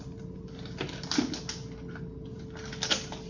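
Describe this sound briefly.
Light clicks and ticks of a Louis Vuitton Soft Trunk Wallet's leather shoulder strap and its clasps being handled and adjusted.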